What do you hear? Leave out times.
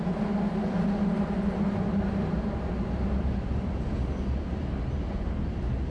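Oslo Metro train heard from inside the car while running on the tracks: a steady low rumble of wheels and running gear.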